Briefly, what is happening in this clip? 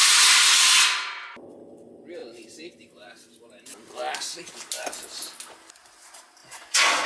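Reciprocating saw with a metal-cutting blade sawing through the steel shell of a heating-oil tank.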